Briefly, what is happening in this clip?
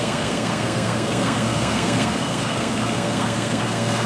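Envelope-making machine running: a loud, steady mechanical drone.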